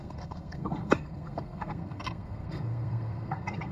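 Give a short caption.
Small metal clinks and clicks of steel bolts, washers and a socket being handled and fitted by hand.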